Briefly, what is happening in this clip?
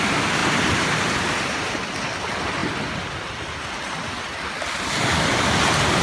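Small Mediterranean waves washing onto the shore.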